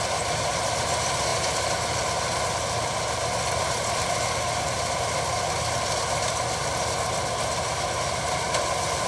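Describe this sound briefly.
Combine harvester's engine and threshing machinery running steadily while harvesting wheat.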